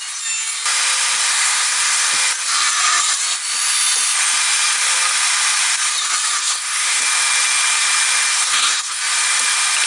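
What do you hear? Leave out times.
Table saw running and cutting wooden boards, one pass after another.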